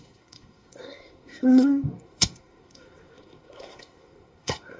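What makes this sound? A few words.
knife cutting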